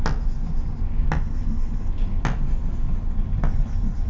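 Chalk tapped against a blackboard to mark dots, four short sharp taps about a second apart.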